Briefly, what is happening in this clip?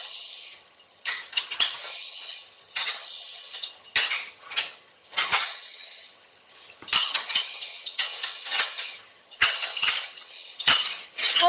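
Small toy trains pushed by hand along a wooden railway track, rattling and clacking, with many sharp clicks and knocks as the pieces bump together and over the track joints.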